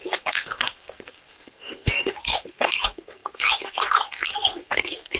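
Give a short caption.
Close-miked crunching bites and chewing into a white-coated dessert bar on a stick, with crisp crackles between chews.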